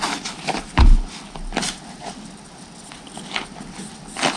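Hands handling a mounted rubber RC crawler tire, with faint rubbing and light taps and one dull thump about a second in.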